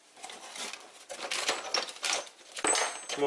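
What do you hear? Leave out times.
Loose steel lathe tool bits clinking against one another as they are set down on a wooden workbench.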